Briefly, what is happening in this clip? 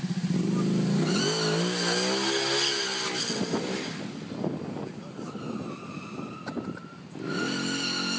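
Ducati 1199 Panigale S's V-twin engine running at low revs.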